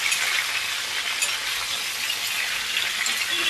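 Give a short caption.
Cauliflower florets and potato chunks sizzling steadily as they fry in hot oil in a kadhai, with occasional clicks of a spoon as they are stirred.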